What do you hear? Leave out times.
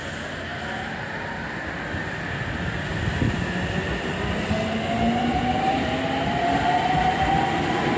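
Nagoya Rinkai Rapid Transit 1000 series electric train accelerating.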